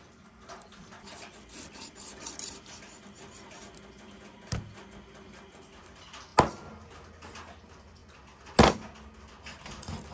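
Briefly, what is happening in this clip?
A raw whole goose handled and cut with a knife on a wooden cutting board.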